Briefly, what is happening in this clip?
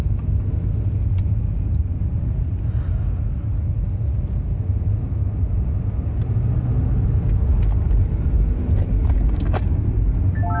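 Steady low rumble of a car heard from inside the cabin, engine and road noise.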